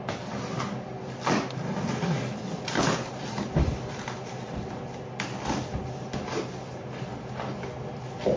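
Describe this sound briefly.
A cardboard shipping box being cut open and its flaps pulled back: irregular scraping and rustling of cardboard and tape, with a few sharp knocks.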